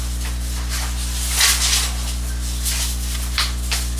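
Steady low electrical hum with a couple of faint, brief rustles, the clearest about one and a half seconds in.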